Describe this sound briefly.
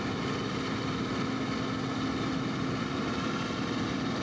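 New Holland 8070 combine harvester running under load while harvesting: a steady diesel engine and threshing drone with a constant hum.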